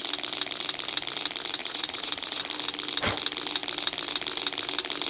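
Model Gatling six-cylinder Stirling engine running on an alcohol burner, its pistons and linkage making a rapid, even mechanical clatter. A single knock sounds about three seconds in.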